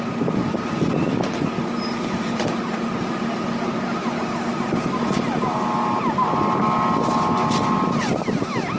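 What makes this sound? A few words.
siren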